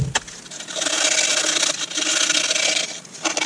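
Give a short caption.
Hand-sanding the carved eyelet of a beech bowl with a small strip of sandpaper: long spells of scratchy rubbing with short pauses between.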